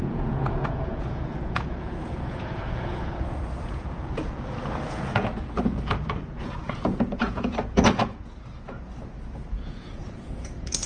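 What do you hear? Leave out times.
Scattered light clicks and knocks of a bulb and its socket being handled and fitted into a car taillight assembly.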